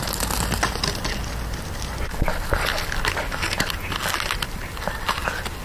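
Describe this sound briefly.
A dachshund gnawing and biting a dry wooden stick: irregular crunches and sharp cracks of teeth on wood.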